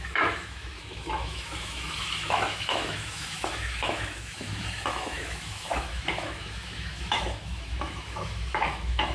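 A spatula scraping and knocking against a metal kadai as diced ash gourd, potato and taro are stirred and sautéed in a little hot mustard oil, with a steady sizzle under short strokes about once a second.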